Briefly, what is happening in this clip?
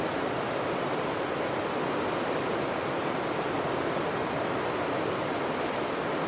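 Steady rushing water of a river or stream, an even, unbroken wash.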